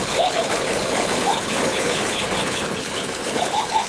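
Plastic play balls clattering as French bulldog puppies scramble through a ball pit, over the steady whirr of a battery-driven toy ball's motor. A few short, high puppy squeaks, several close together near the end.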